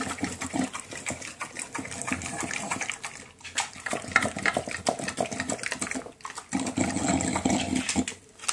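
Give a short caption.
English bulldog eating raw minced meat from a stainless steel bowl: rapid, wet chewing and smacking that runs almost without a break.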